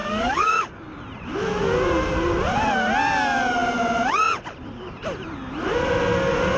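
Onboard sound of an FPV quadcopter's XNOVA RS2206 2500kv brushless motors and propellers: a whine whose pitch rises and falls with the throttle. Twice, about a second in and again near five seconds, it sweeps up sharply and then drops away to a low, quieter hum before climbing back.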